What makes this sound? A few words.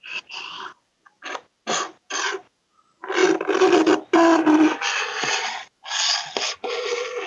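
microphone handling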